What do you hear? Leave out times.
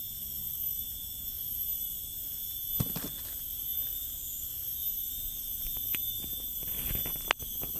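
Steady high-pitched drone of tropical forest insects, several pitches sounding together.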